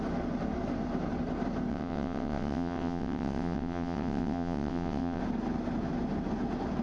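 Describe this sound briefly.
Caterpillar 3306 straight-six diesel of a vacuum truck running at a low rumbling idle.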